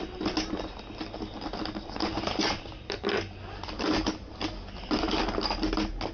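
Pens being handled and taken out of a pencil pouch: rustling, with a string of light, irregular clicks and knocks.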